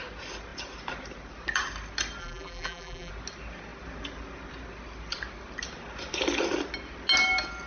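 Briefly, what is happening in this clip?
Metal spoon and chopsticks clinking against a ceramic noodle bowl while eating: scattered light taps, a few of them sharp, ringing clinks, with softer slurping and chewing between.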